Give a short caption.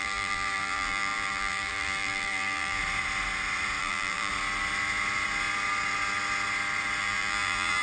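Vintage snowmobile's two-stroke engine running under way at a steady cruising speed, over a steady rush of wind and track noise.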